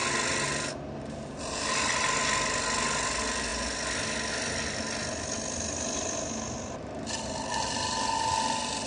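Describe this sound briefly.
Wood spinning on a lathe with a tool held against it.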